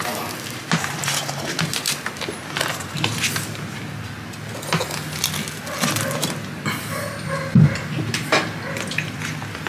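A metal pizza server cutting into a baked pizza and scraping and tapping on a metal baking tray: scattered clicks and scrapes, with one louder knock about three-quarters of the way through.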